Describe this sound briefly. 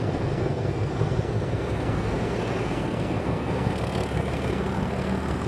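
A pair of Class 37 diesel locomotives with English Electric V12 engines approaching and passing at speed under hard power, hauling a test train.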